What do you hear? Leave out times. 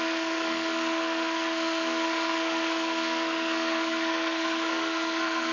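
Homemade angle-magnet pulse motor, an SG-style design, running at steady speed: a constant whine made of several steady tones over a loud hiss.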